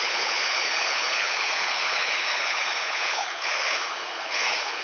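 Farm stock pulling tractor's diesel engine running hard, hooked to the pulling sled, loud and coarse with a faint whine that slowly falls in pitch. The sound dips briefly a few times near the end.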